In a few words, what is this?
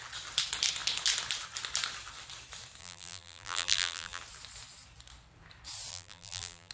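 spray paint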